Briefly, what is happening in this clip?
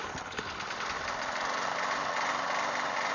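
Craftsman push mower's small engine pull-started: a few faint knocks.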